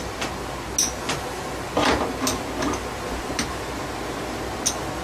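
Casino-style chips clicking against one another and on the felt of a craps layout as a stack is split and the chips are set down on the place-bet numbers: a series of short, sharp, irregular clicks.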